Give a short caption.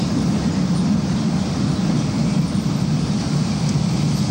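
Muni streetcars (Boeing light-rail cars and a PCC car) running past at street level: a steady low rumble.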